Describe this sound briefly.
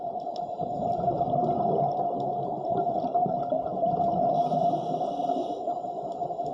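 Underwater sound of a steady low hum and water noise.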